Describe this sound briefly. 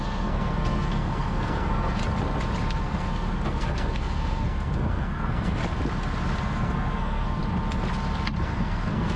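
Crab boat's engine and hydraulic system running steadily: a low drone with a steady whine over it. Scattered knocks and clatter come from the crab trap and gear being handled.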